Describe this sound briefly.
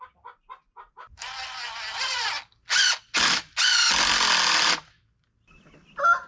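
Chickens clucking and chattering in a fast, continuous patter.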